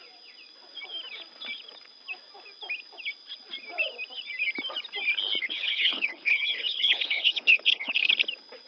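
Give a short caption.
A flock of young helmeted guinea fowl (keets) calling.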